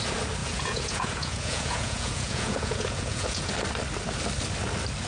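Plastic-gloved hand tossing a salad of shredded vegetables and pork in a metal bowl: irregular rustling and crackling with scattered soft clicks.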